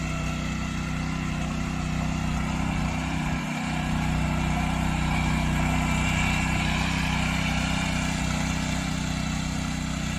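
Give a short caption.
Power weeder's small engine running steadily under load while its rotary tines till soil.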